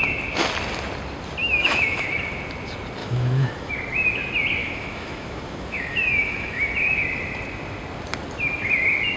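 A songbird singing short, stepped phrases about every two seconds, with a few faint clicks of handling in between.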